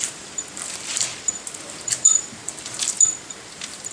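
Metal bangles clinking on a wrist while a palm presses and mashes fresh paneer on a wooden cutting board. Short jingling clinks and rubbing come about once a second, with each stroke.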